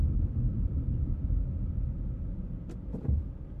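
Low, steady engine and road rumble heard inside a moving car's cabin, with a faint click and a short low thump a little after three seconds in.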